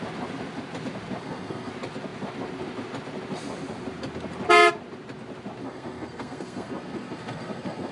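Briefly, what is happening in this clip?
Steady rushing noise of cars driving through a flooded street in heavy rain.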